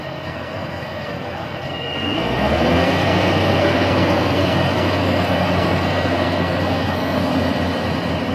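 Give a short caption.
Yanmar YH850 combine harvester running in a rice field: its diesel engine and the cutting and threshing machinery run together.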